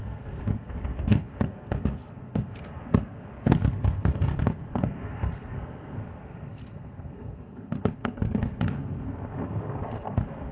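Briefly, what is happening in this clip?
Fireworks display.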